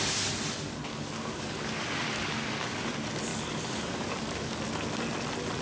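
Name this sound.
boiling pot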